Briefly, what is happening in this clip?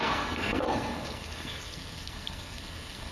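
A heavy rock thrown down onto stony ground.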